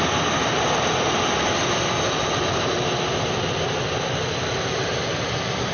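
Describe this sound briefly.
State Railway of Thailand Alsthom diesel-electric locomotive running as it draws its passenger train past at close range.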